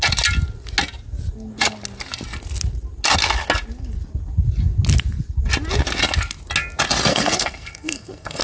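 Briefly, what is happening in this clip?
A long, irregular series of sharp cracks and knocks.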